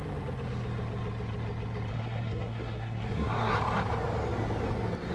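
Bugatti Veyron Grand Sport Vitesse's quad-turbo W16 engine just after start-up, its first flare settling into a steady idle, with two short rises in revs about three and a half and five seconds in.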